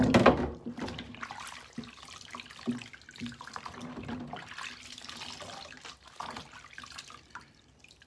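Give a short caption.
Dishes being washed by hand in a stainless steel sink: water splashing and dripping as a mug and a plate are rinsed and scrubbed with a dishcloth.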